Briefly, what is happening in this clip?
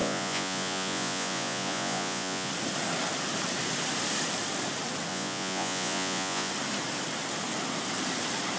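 Steady rushing of muddy flash-flood water pouring across a drought-dried lakebed: the sound of a drained lake filling back up.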